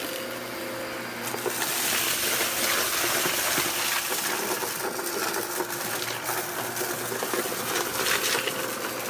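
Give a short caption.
Dyson vacuum cleaner switched on.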